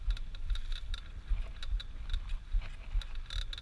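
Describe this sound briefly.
Wind buffeting a GoPro action camera's microphone, a gusty low rumble, with a steady scatter of light clicks and rattles over it.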